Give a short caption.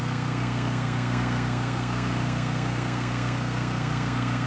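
A small engine running steadily at constant speed.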